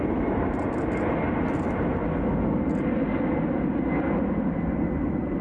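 Heavy wide-body freighter jet's engines running loud and steady, a dense roar with a thin high whine over it.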